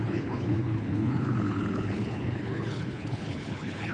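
Indistinct voices over steady, low outdoor background noise.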